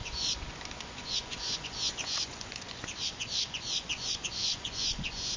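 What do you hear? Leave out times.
A grackle calling.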